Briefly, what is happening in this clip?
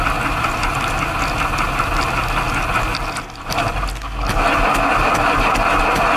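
Dishwasher running its wash cycle, heard from inside the tub: a steady whirring hum of the wash pump with water spraying over the dishes.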